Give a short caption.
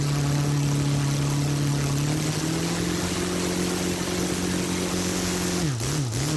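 Saito FG-60R3 three-cylinder four-stroke petrol radial engine, freshly repaired and serviced, turning a two-blade carbon propeller.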